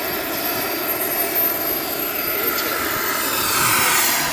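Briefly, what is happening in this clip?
Small gas-turbine engine of an RC helicopter running at idle with its rotor turning: a steady multi-tone whine with a very high note that slowly climbs in pitch.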